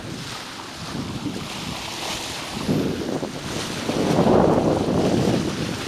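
Wind buffeting the microphone over the rush of water at a sailing yacht's bow as it cuts through the sea, swelling louder a few times.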